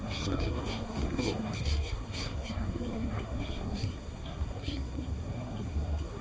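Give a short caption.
Birds calling over and over above a steady low rumble.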